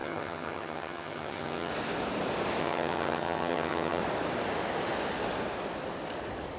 In the beach, Sound of the waves
Zoom H6 MS+ Rode NT4
Yilan County, Taiwan, 26 July